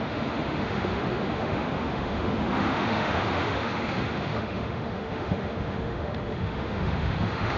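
Steady rushing wind and water noise at a harbour quayside, with wind on the microphone. It swells for about a second two and a half seconds in.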